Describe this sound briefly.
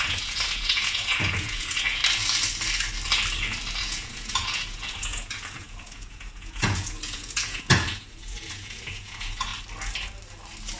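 Threadfin fish fillet sizzling as it pan-fries in hot oil in a wok.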